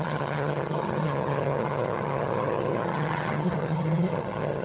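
Military transport helicopter flying low past: steady rotor and engine noise with a thin high turbine whine over it.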